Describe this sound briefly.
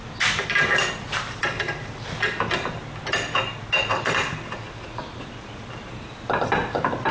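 Hand-turned hex key clicking and clinking against screw heads as screws are driven through a 3D-printed plastic jig into tapped holes in mild steel. The clicks come in three short clusters of irregular metallic taps.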